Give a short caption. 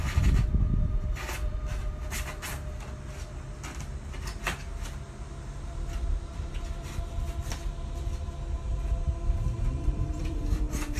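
Box cutter blade sawing through the wall of a styrofoam cooler.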